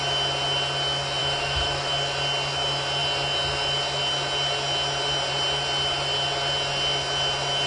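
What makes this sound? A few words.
cooling fan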